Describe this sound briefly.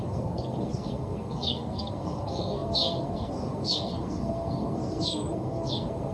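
House sparrows chirping.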